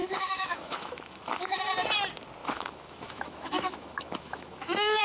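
French Alpine kids bleating: four wavering calls, each about half a second to a second long, the third fainter than the others.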